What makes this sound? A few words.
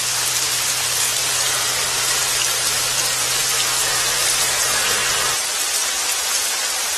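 hiss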